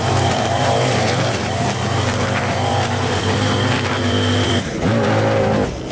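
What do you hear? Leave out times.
Two-stroke Echo gas string trimmer running at high throttle, its spinning line cutting overgrown grass along a concrete sidewalk edge.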